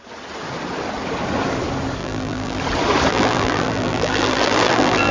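Ocean surf washing in, a steady rush of breaking waves that fades in from silence and swells and eases. A few soft steady tones come in near the end.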